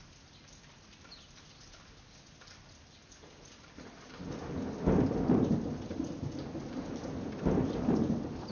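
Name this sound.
thunderstorm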